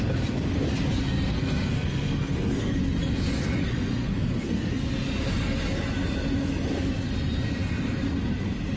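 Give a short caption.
Freight train cars rolling past at speed: a steady, loud rumble of steel wheels on rail, with repeated clacks as the wheels cross rail joints.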